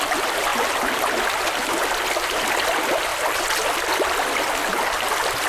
winter river night
recorded in stereo on a Zoom 5, December 2021, at night after the nearby highway was quiet, the Tsolum River, north of Courtenay BC 06:22
flow, flowing, river, water